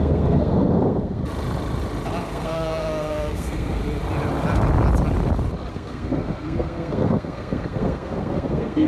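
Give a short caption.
Motorcycle engine running as a steady low drone, louder at times, with wind on the microphone.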